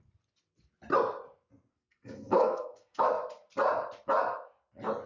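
Dog barking: a single bark about a second in, then five sharp barks in a quick, even run of a little under two a second.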